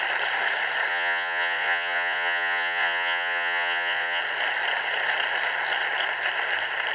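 Audience applauding, a dense, steady clapping that holds throughout.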